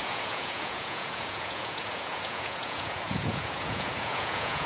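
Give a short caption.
Heavy rain falling steadily on wet bare earth: an even hiss of drops striking the ground.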